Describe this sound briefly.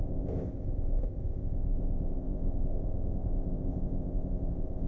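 Solaris Urbino 18 articulated city bus running on the road: a steady low rumble of engine and road noise, with a few faint clicks and rattles.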